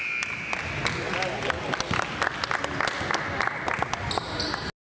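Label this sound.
scoreboard buzzer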